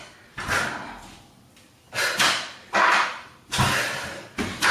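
A pair of 25 lb adjustable dumbbells knocking and clanking against a floor mat as they are pressed into and rowed during a push-up-and-row man maker. About half a dozen sharp knocks come at uneven intervals, each trailing off over half a second or so.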